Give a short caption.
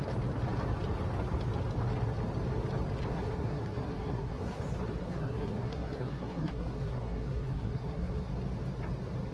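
Automatic tunnel car wash heard from inside the car: water spraying and cloth brushes scrubbing over the windshield and body in a steady rush with a deep rumble. A few light knocks come through here and there.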